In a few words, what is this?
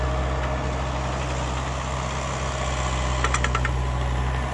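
skid steer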